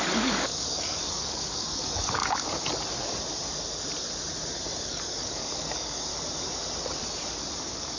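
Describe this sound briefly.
Steady rush of water flowing through a shallow river riffle.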